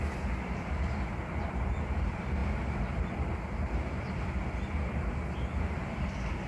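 Steady low rumble with a fainter hiss above it and no distinct events: outdoor background noise.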